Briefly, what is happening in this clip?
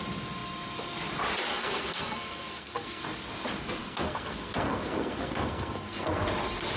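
Electric Mack LR garbage truck with a New Way Sidewinder automated side-loader at work: a steady electric whine under about ten irregular metallic clanks and bangs from the lifting arm and a cart being handled and emptied.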